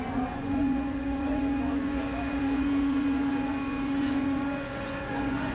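A vehicle running with a steady pitched drone that rises a little in pitch at first, then holds level.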